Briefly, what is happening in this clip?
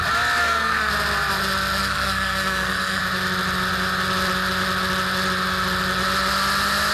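Motorcycle engine heard on board at track speed over a steady rush of wind.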